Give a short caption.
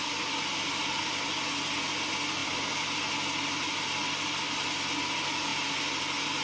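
Band sawmill running and sawing a teak log into boards. The machine noise stays steady but changes in tone several times.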